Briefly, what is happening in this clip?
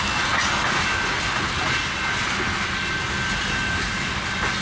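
Canadian Pacific freight train rolling steadily past.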